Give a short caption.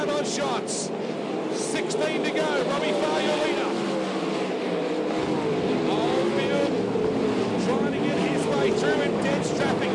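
A pack of winged sprint cars racing on a dirt oval, several V8 engines at full throttle at once, their overlapping pitches rising and falling as cars pass.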